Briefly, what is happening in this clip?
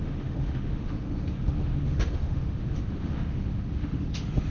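Inside a passenger carriage of an SBB Interregio train, a steady low rumble of wheels on rail, with scattered sharp clicks, as the train runs through a station.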